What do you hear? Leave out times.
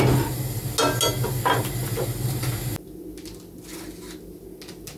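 Sausage and onion in tomato sauce sizzling in a frying pan, stirred with a wooden spoon that knocks against the pan several times, over a steady low hum.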